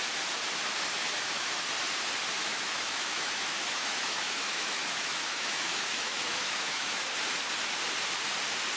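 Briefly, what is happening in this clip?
Small waterfall cascading over rocks.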